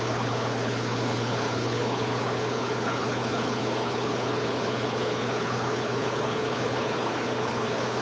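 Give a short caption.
A vehicle engine idling with a steady low hum under a constant rushing noise.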